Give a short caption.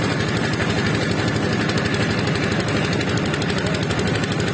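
A wooden river boat's engine running steadily at an even pace.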